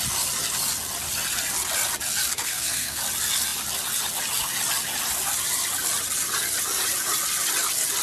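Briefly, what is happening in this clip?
Pressure-washer jet spraying onto weathered wooden fence boards: a steady hiss of high-pressure water with a few very brief breaks. It is the rinse that strips off the gray, sun-decomposed wood fibers.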